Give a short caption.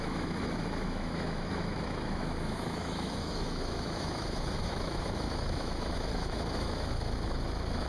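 Bell 407 helicopter running on the helipad, its turbine and rotor making a loud steady noise, heard from inside the cabin.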